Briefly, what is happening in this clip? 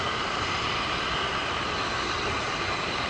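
SR U class steam locomotive No. 1638 moving slowly at low speed, with a steady hiss of escaping steam that grows a little louder as it approaches.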